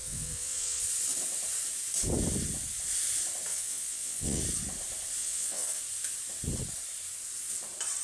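Vegetables sizzling in hot oil in a metal kadhai while a spatula stirs and scrapes through them. About every two seconds there is a heavier sweep of the spatula, with a few sharp clicks of it against the pan.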